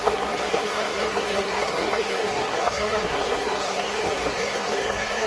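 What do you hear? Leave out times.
A pot of goat head and feet soup in tamarind broth boiling hard: a steady bubbling with small scattered pops, over a steady hum.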